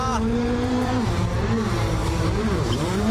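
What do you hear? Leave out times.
Race car drifting: its engine revs rise and fall repeatedly, holding steady in between, with tyre squeal.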